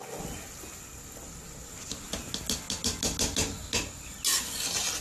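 A metal utensil clinking against a steel cooking pot: a quick run of about a dozen clinks a few a second, then one louder clank near the end.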